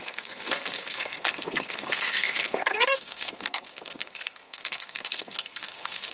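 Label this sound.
packaging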